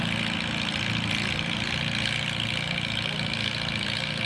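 Farmall tractor engine running steadily at low speed while it pulls a weight-transfer sled along a dirt track, with no revving up or down.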